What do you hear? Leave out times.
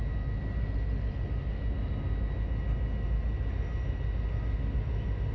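A freight train passing over a bridge.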